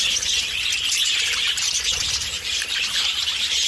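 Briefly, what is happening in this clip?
A flock of budgerigars chattering and chirping, many birds at once in a dense, unbroken warble.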